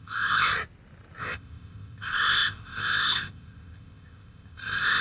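Green pigeon (punai) calls: six short calls of about half a second each, coming in irregular bunches with short pauses between them.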